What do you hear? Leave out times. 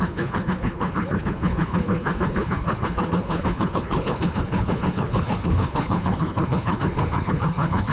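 Ex-GWR 57xx pannier tank steam locomotive working a passenger train, its exhaust beating in rapid, even chuffs that grow louder as it approaches.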